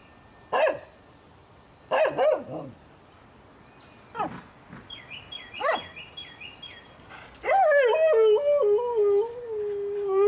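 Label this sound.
dog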